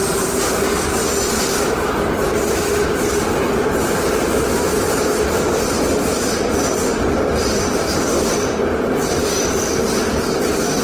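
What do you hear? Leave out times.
Metrovagonmash 81-717 metro car running at speed, heard from inside the car: a steady rumble of wheels on rail under a constant hum.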